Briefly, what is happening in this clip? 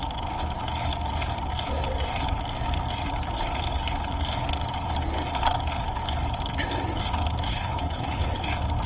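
Citroën Space Scooter rolling along a road: a steady rumble and hiss of wheels and wind on a handlebar-mounted camera.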